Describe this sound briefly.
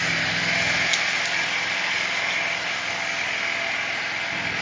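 Fire engine running steadily to drive its pump, under the steady hiss of a hose jet spraying water onto the smouldering forest floor.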